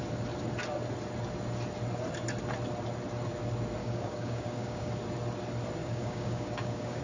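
Steady machine hum with a few light clicks and knocks from a car's metal condenser and radiator assembly being handled and set in place.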